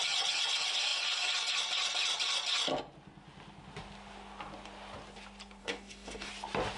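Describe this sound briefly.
Double-sided axe puck sharpening stone rubbed fast against the cheek of a Rinaldi Calabria axe head: a steady gritty grinding, honing the edge after filing.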